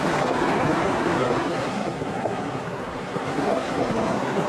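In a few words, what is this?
ocean waves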